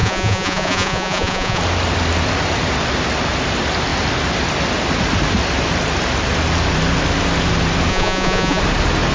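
Steady rushing noise with a low steady hum underneath, typical of a car driving slowly heard from inside the cabin.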